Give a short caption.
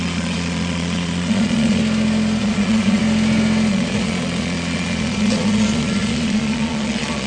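Kubota BX23S compact tractor's three-cylinder diesel idling steadily.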